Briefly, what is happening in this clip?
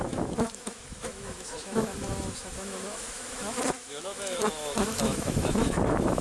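Honeybees buzzing around an opened hive, with individual bees flying close past and their pitch rising and falling. Several sharp knocks are scattered through.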